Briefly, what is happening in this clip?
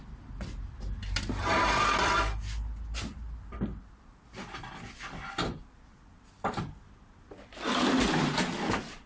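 A slatted wooden panel being handled and shifted.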